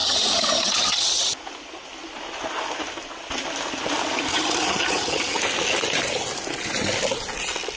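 Mountain bikes rolling past on a trail: tyre noise with scattered clicks and rattles, which cuts off sharply about one and a half seconds in, then swells again and fades as more riders come down the dirt track and pass.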